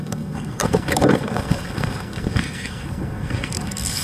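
A sudden loud clatter of knocks or splashing about a second in. Near the end a spinning fishing reel whirrs steadily as its handle is cranked to retrieve line.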